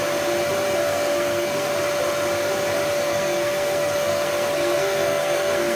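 Canister vacuum cleaner running steadily with its floor head pushed over a rug: a constant whine over an even hiss.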